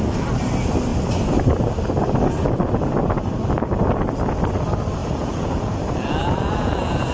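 Vehicle driving along a road with steady engine and road noise, with wind buffeting the microphone.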